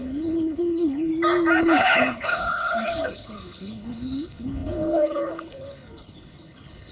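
Rooster crowing: one long drawn-out crow, then a shorter crow about four and a half seconds in.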